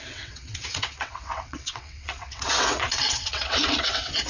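Irregular small clicks and rattles of cables and plug connectors being handled and unplugged, with a short rustle about three seconds in.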